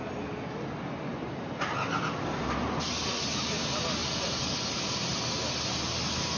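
A brief squeal and rustle, then a loud steady hiss that runs for about five seconds and cuts off suddenly.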